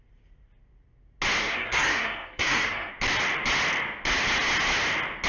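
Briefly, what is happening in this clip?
Pistol-caliber carbine firing rapid shots, each echoing briefly.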